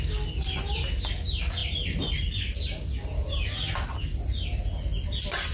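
Chickens clucking and peeping: a run of short falling chirps, several a second, with pauses, over a low steady rumble.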